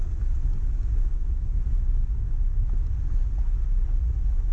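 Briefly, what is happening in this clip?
4x4 driving up a rough gravel road: a steady low rumble of engine and tyres, with wind buffeting the microphone. A faint engine hum surfaces now and then.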